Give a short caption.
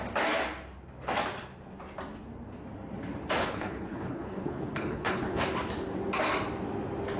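Workshop sounds.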